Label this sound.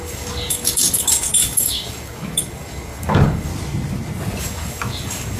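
puppy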